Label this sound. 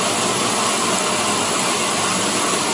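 washing machine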